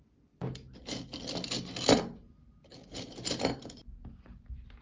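A hardcover sketchbook handled on a wooden desk: two bouts of rubbing and light knocking as it is slid and set down, the first about a second and a half long, the second shorter.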